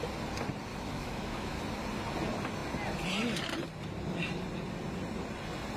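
Steady low engine rumble inside a ferry's enclosed car deck, heard from inside a car. A distant voice calls out briefly about three seconds in.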